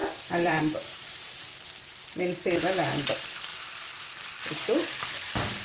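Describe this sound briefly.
Onion and spice masala frying and sizzling in a nonstick frying pan, stirred and scraped with a plastic spatula.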